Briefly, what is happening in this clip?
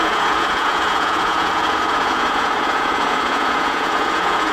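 Longarm quilting machine stitching steadily: the needle runs at a fast, even rate over the continuous hum of the machine's motor.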